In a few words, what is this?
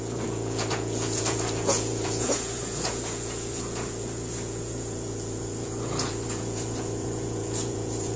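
dog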